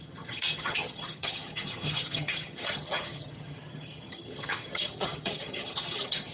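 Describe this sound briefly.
Bloom water from a shaving brush being splashed onto the face by hand over a sink: many faint, irregular splashes and drips.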